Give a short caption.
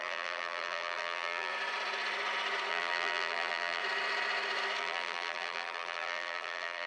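Benchtop milling machine running on its first test after a rebuild of its brushed motor and gearbox.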